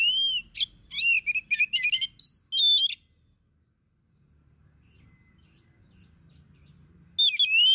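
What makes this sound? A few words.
songbird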